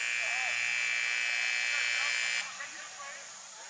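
A match horn sounds one long, steady blast of about three seconds and cuts off suddenly, typical of the timekeeper's signal in rugby sevens.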